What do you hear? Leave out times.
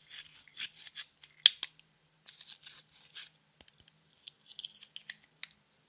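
Powder eyeshadow compacts handled close to the microphone: plastic cases clicking.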